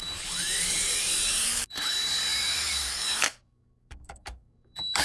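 Cordless drill-driver backing wood screws out of a wooden rack rail in several separate runs, its motor pitch rising as it spins up each time. A short pause with a few small clicks falls about halfway through.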